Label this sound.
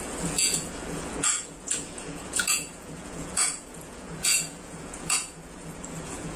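fork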